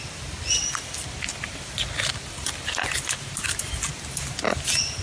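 Blue-and-gold macaw's beak clicking and cracking on a dead wooden perch: irregular sharp clicks, loudest about two and a half and four and a half seconds in. A couple of short bird chirps.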